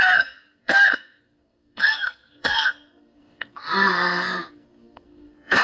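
A person coughing and clearing their throat in a series of short bursts, with one longer, steady-pitched vocal sound about four seconds in.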